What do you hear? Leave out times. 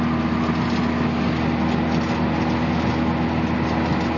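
Straight-piped 1987 Mazda RX-7's naturally aspirated 13B rotary engine with headers, heard from inside the cabin as it cruises at steady revs, around 2,500 rpm, over tyre and road noise.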